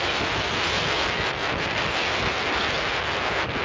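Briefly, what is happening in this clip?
Strong wind buffeting the microphone: a loud, steady rushing with gusty rumble underneath.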